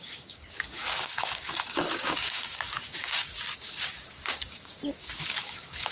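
Dry bamboo branches and leaves rustling as a person pushes through a bamboo clump, with scattered sharp snaps and clicks of twigs and stems throughout.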